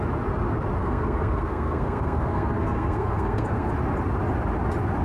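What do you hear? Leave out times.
Steady cabin roar of an Airbus A330-900neo airliner in cruise, engine and airflow noise heard from inside the cabin, with a few faint clicks now and then.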